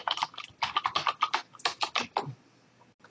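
Typing on a computer keyboard: a quick run of keystrokes lasting about two and a half seconds, then stopping, with a couple of faint clicks near the end.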